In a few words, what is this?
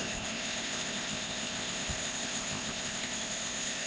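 drain cleaning machine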